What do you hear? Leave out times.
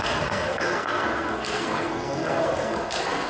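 Celluloid-type table tennis balls bouncing with sharp, irregular ticks on tables and floor in a busy hall with several games going.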